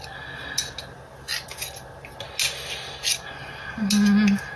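Metal spoons scraping and clicking against a glass mixing bowl as the last of a crumbly nugget mixture is scooped out, with a handful of sharp clicks spread through. Near the end, a brief hummed voice sound.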